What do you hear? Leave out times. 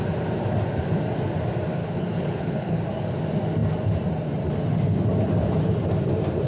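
Konstal 105Na tram set running along the track.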